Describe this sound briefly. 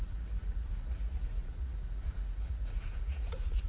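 Sewing machine stitching a seam across quilt pieces, running in spurts.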